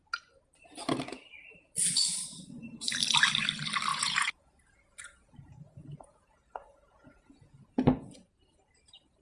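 Milky liquid poured from a jug into glass cups, in two splashing pours of a second or so each. A single sharp knock follows near the end, with a few faint clicks.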